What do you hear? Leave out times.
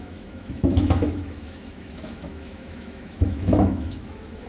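Water running from a hose into a large stainless steel pot, over a steady low hum. Several heavy thuds come as pieces of sheep's head and trotters are dropped onto the metal bottom of the pot.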